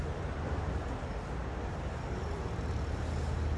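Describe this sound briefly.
City street traffic.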